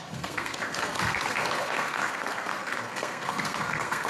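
Audience clapping in applause at the end of a lecture. It builds from about half a second in to a steady patter of many hands.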